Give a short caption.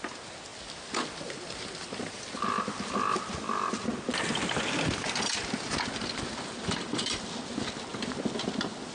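Footsteps and the knocking and rattling of a loaded metal wheelbarrow being pushed over grass, with scattered sharp clicks.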